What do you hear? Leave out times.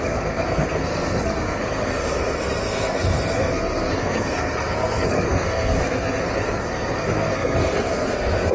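Fishing boat's engine running steadily while the boat is underway in choppy water.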